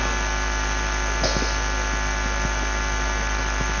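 Steady electrical mains hum from the PA sound system, with a few faint soft ticks over it.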